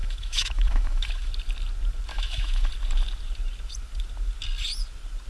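Hooked carp splashing and thrashing at the surface as it is scooped into a landing net and lifted aboard a paddleboard, with water sloshing and dripping in irregular bursts over a low rumble.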